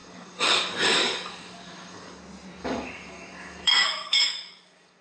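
Kitchen handling noises: a brief rustle and scrape, then two sharp clinks with a short ring about half a second apart, as of a utensil or dish knocked against something hard. A faint steady hum runs underneath.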